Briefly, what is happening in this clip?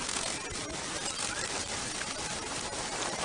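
Garden rake scraping and rustling through dead grass and twigs in short bouts.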